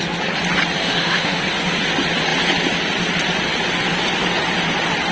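Steady rush of running water with a low, even hum beneath it and a few faint clicks.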